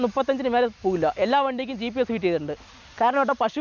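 Speech: a person talking in short phrases with brief pauses, and no other sound standing out.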